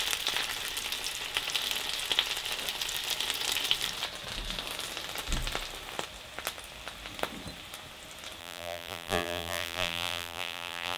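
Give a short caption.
Potatoes sizzling and crackling as they fry in butter and olive oil in a cast-iron skillet.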